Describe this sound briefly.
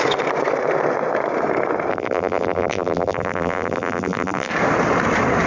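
Skateboard wheels rolling over stone paving tiles in a steady rumble, with several sharp clacks of the wooden board popping and landing.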